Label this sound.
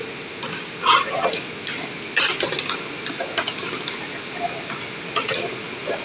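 clicks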